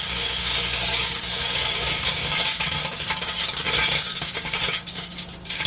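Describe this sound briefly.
Microwave oven running with seven CDs inside, their metal layer arcing: a dense electric crackling and snapping over the oven's steady hum.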